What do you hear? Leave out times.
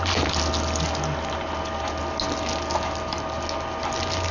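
A fork mixing saucy palabok noodles on a plate: wet, sticky squelches and scattered clicks of the fork against the plate, over a faint steady hum.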